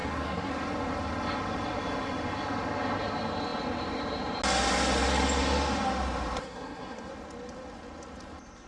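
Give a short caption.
City street traffic, with vehicles such as buses running past.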